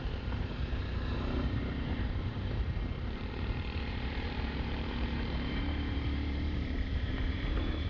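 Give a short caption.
Zongshen Cyclone RX1 motorcycle engine running at a steady road speed while riding, with wind rushing over the microphone.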